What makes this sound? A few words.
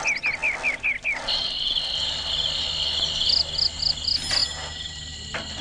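crickets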